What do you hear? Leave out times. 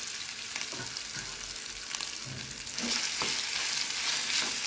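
Chicken pieces sizzling in hot oil in a frying pan.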